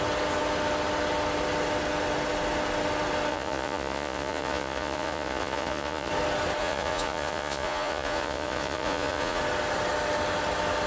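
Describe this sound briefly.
Steady cockpit noise of a Boeing 737 Classic full flight simulator: the simulated engine and airflow hum with several steady tones, running evenly throughout while the aircraft flies on one engine after a simulated engine failure.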